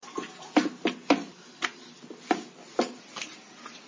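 Chapathi dough being rolled out and flattened on a wooden board: about seven sharp, irregular knocks and taps.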